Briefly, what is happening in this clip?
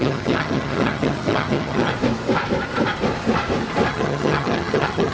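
Empty narrow-gauge coal hoppers rolling past, wheels clicking over the rail joints.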